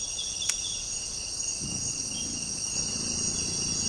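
Night insect chorus of crickets trilling steadily and high-pitched, with a sharp click near the start. A low hum comes in about two seconds in.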